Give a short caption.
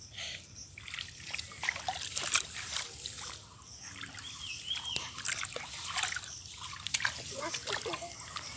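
Hands splashing and sloshing in shallow muddy water: irregular small splashes and trickles.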